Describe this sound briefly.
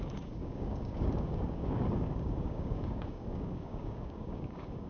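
Wind buffeting a helmet-mounted camera's microphone over the rumble and rattle of a mountain bike descending a rough dirt trail, with scattered sharp clicks and knocks.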